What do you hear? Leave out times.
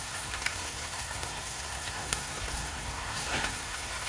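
Plantain pieces frying in shallow oil in a frying pan: a steady sizzle with scattered crackling pops.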